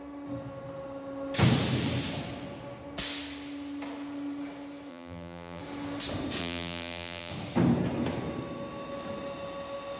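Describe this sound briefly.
Fully automatic silage bagging machine cycling through a bagging run: a steady motor hum under repeated short bursts of hissing air and sharp mechanical knocks.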